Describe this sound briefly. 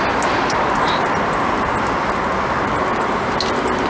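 Radiator coolant draining from the opened drain valve in a thin, steady stream, trickling and splattering into the puddle on the asphalt below.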